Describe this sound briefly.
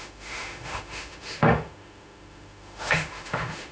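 Kitchen knife cutting a cucumber into strips on a wooden cutting board.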